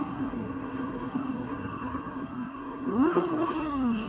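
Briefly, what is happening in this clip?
Yamaha FZ8's inline-four engine running steadily at freeway speed.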